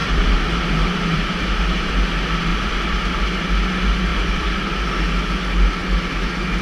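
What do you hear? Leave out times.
Electric go-kart running along an indoor track, heard from on board: a steady motor whine over the rumble of the chassis and tyres.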